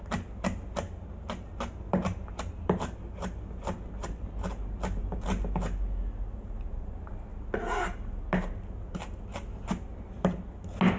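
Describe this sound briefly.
Kitchen knife chopping red onion on a plastic cutting board.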